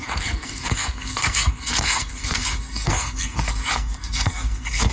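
A run of faint, soft clicks and slides as trading cards are flicked one at a time from the front of a stack to the back.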